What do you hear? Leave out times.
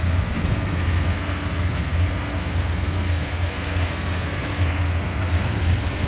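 Motorboat under way: a steady rush of churning wake water and wind on the microphone over a constant low engine drone.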